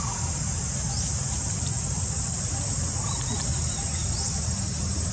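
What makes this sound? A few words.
insects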